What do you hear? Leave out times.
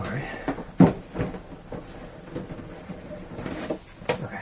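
Handling noise from a cardboard model box being opened and its plastic tray moved close to the phone: scattered sharp knocks and clicks, about four of them, over soft rustling.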